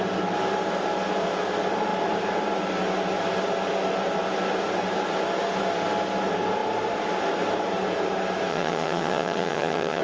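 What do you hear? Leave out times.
The engines of a 900 hp rigid inflatable boat running at speed: a steady drone whose pitch wavers slightly, over the rush of the churning wake and wind.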